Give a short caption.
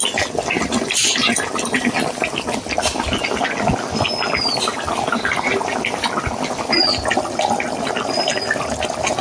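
Bata fish curry in mustard sauce simmering in a wok, a faint steady crackle of small bubbles popping in the gravy.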